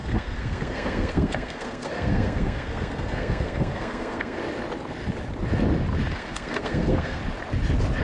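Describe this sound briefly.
Wind buffeting the microphone while a mountain bike rides fast over a dirt forest trail: a steady rush and rumble, with the tyres rolling over the ground and frequent knocks and rattles from the bike over bumps.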